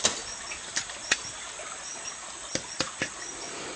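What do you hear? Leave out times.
A blade chopping into a woody liana.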